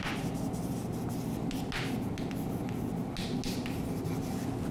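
Chalk writing on a chalkboard: a handful of short, sharp taps and light scrapes, spaced irregularly, as the chalk strikes the board and forms letters.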